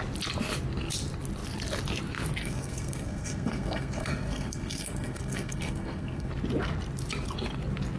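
Close-up biting and chewing of fried chicken coated in Samyang hot sauce, with meat pulled off the bone and a few sharp crunches standing out, the loudest about one second and about four seconds in.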